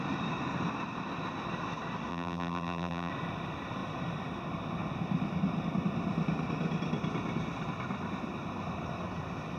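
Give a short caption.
Freight cars of a long mixed manifest train rolling past at speed: the steady, continuous noise of steel wheels running on the rails.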